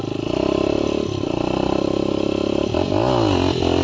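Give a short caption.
Honda CRF100F dirt bike's small single-cylinder four-stroke engine running under way, its pitch rising and falling as the throttle is worked.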